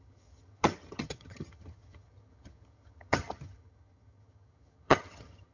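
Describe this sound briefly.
Axe splitting firewood rounds on a chopping block.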